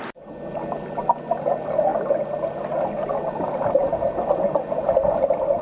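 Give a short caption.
Swim fins paddling a float tube through the water, giving low, irregular sloshing and gurgling.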